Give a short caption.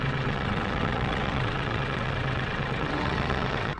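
Compact loader tractor's engine running steadily.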